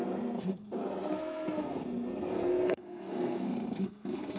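3D printer's stepper motors whining as the print head moves while printing pewter, the tones rising and falling in pitch with each move and stopping briefly a few times.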